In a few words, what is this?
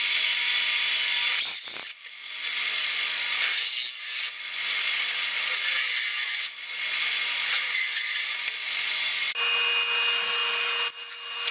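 power saw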